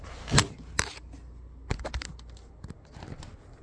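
Way of Wade 808-3 Ultra basketball sneakers stepping on a wooden floor: a few irregular footfalls and knocks, the loudest about half a second in, thinning out after about two seconds.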